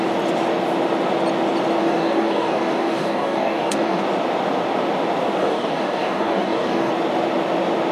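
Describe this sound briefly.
Cabin noise of an Airbus A321-211 taxiing: a steady rumble of the airliner rolling with its CFM56 engines at taxi power.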